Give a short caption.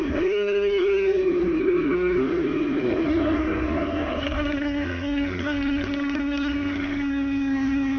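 Motorcycle engine heard from on the bike.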